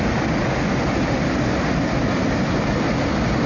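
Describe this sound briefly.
Waterfall and river in flood after heavy rain, a large volume of muddy water rushing with a steady, even noise.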